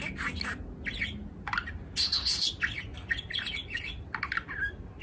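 A male budgerigar warbling: a quick run of short chirps and chatter, loudest about halfway through, that stops just before the end.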